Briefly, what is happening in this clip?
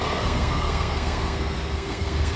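Scania R450 truck's 13-litre six-cylinder diesel idling steadily.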